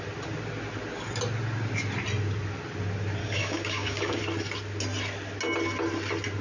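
Spatula scraping and knocking against a metal kadhai while stirring cumin seeds in hot oil, with one louder metallic clank near the end.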